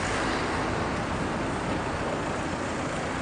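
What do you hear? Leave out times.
Street traffic: cars driving past on the road, a steady noise of engines and tyres.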